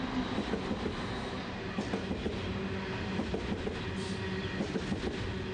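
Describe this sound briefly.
A loaded coal train's hopper wagons rolling past on steel wheels, with a steady rail noise broken by regular clusters of clicks as the wheelsets cross rail joints.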